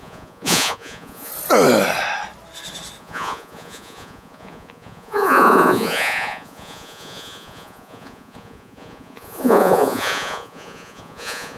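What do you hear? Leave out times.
A man groaning with strain through a set of hack squats taken to failure.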